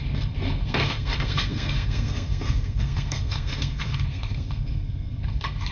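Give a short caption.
Items being handled and set down while unpacking luggage: scattered light knocks, clicks and rustles of bags and objects, over a steady low hum.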